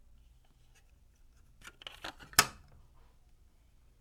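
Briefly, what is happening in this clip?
A plastic cassette tape being handled and loaded into a portable cassette player: scattered light plastic clicks and rattles in two clusters.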